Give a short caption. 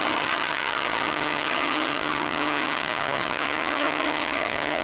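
Jet engines of a Boeing 787 at takeoff thrust during the takeoff roll: a continuous run with a steady whine that sags slightly in pitch.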